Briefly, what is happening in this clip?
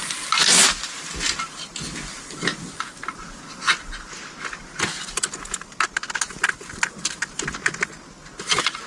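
Scattered light clicks, taps and rustles of hand wiring: a screwdriver and stripped wires worked into the terminals of an L14-30 generator inlet connector.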